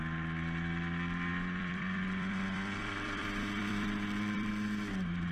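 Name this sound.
vehicle engine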